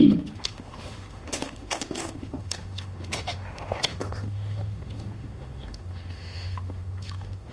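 Mouth sounds of eating rice and chicken liver curry by hand: chewing and lip smacking, with many short sharp wet clicks.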